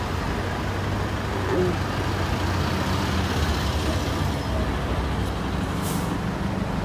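City street traffic dominated by a heavy diesel engine idling steadily at a low hum, with a short hiss about five and a half seconds in.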